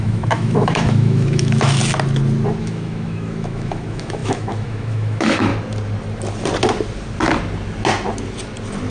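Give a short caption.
Clicks, knocks and rattles of hard plastic as a dusty hard-shell case is opened and the old phones and lanyards inside are handled and shifted.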